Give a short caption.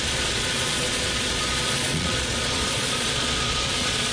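Steady hiss and hum of a powered-up Hardinge Quest gang tool CNC lathe standing idle, with several steady tones.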